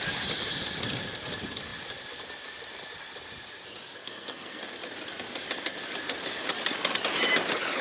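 Wheels of a ride-on 1/14-scale RC4WD 797F haul truck and a small RC truck rolling and crunching over gravel, with a steady high whine from the brushless drive motors. The crunching and sharp pebble clicks grow louder over the last few seconds.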